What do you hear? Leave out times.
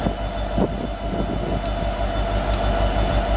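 EMD SD70M-2 diesel-electric locomotive, with its 16-cylinder two-stroke 710 engine, rumbling slowly past with a steady engine drone and a steady whine. Wheels click over the rail joints.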